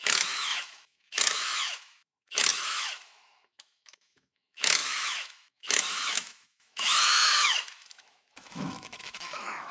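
Milwaukee M18 cordless impact wrench spinning lug nuts off a car wheel: six short bursts of about a second each, the motor's whine rising and then falling in each, the last burst the longest. Softer rattling follows near the end.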